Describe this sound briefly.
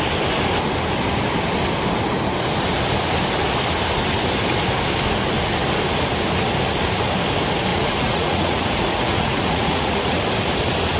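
Water pouring over a low concrete weir and churning in the pool below: a steady rushing.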